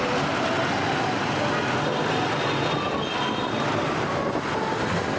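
Steady road noise from riding a motorbike in city traffic: the engine running and a continuous rush of air and other scooters, at an even loudness throughout.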